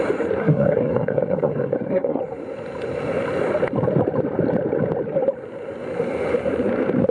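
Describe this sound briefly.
Underwater sound of a scuba dive: a steady muffled water rush.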